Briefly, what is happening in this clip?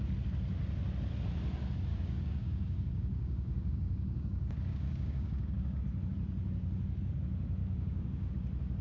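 ATV engines running, a steady loud low drone with no pauses, as quads churn through a mud hole.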